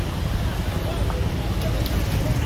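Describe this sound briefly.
Road traffic: vehicle engines running with a heavy, steady low rumble and faint voices in the background.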